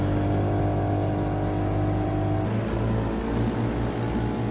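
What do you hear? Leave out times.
Side-by-side off-road vehicle (UTV) engines running at speed, a steady engine drone that shifts in pitch several times.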